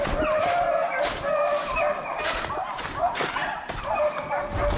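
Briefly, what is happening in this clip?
A pack of beagles baying continuously in full cry, several voices overlapping and wavering in pitch: the sound of hounds running a rabbit. Dry leaves crunch underfoot throughout.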